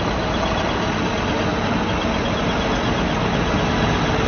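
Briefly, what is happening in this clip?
Snowplow dump truck's engine running as the truck pulls away along the street, a steady rumble.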